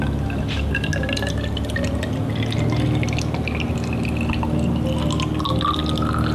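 Distilled water poured from a jug into a tall clear acrylic tube, splashing with many small drips and a faint tone that rises in pitch as the tube fills.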